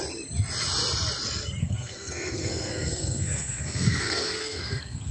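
Close handling noise on the microphone: irregular low rumbles and bumps with short rustling hisses, as a caught fish is gripped and turned over in the hands.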